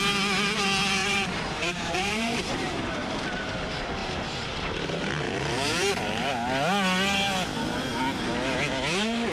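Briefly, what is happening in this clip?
Stark Varg electric motocross bike being ridden.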